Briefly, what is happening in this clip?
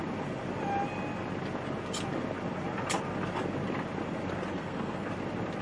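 Tractor-trailer cab interior while driving.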